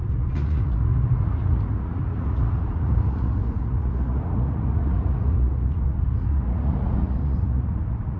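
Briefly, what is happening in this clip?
Steady low outdoor rumble, with scattered light clicks and taps as BMX handlebars are set into the stem clamp and its faceplate and bolts are handled.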